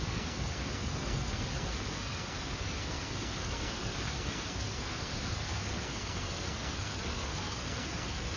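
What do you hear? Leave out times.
Steady rain falling.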